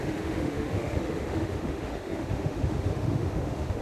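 Steady wind rush on the microphone of a camera carried on a moving bicycle, blended with the low rumble of street traffic.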